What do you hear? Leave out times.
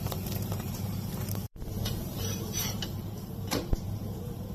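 Parotta frying on a hot cast-iron tawa, sizzling steadily, with a few sharp clicks and scrapes from a metal slotted spatula against the pan.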